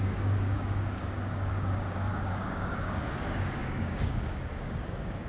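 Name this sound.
traffic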